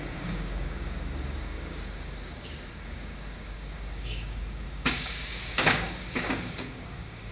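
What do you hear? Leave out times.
Semi-automatic cellophane overwrapping machine running with a steady low hum.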